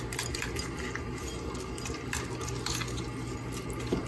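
A metal spoon stirring a raw egg into a wet mix of oats and chopped vegetables in a bowl: soft squishing with a few light clinks of the spoon against the bowl, over a steady low hum.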